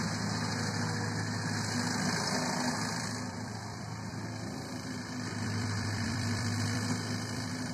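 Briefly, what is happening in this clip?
Diesel engine of a small Caterpillar excavator running while the machine digs.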